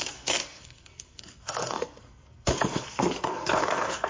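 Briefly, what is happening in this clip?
Black plastic garbage bag rustling and crinkling as it is handled and stuffed. The rustle comes in irregular bursts with short pauses.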